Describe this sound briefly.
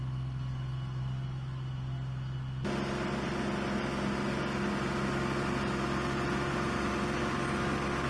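Old 1981 tractor's engine running steadily.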